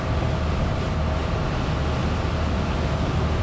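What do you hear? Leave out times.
Boat engine running steadily under way, a constant low drone, with wind on the microphone and water rushing past the hull.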